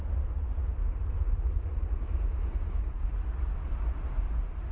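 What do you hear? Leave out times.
Jet engines of an Airbus A330 twin-jet airliner running on the runway: a loud, steady rumble with a jet roar.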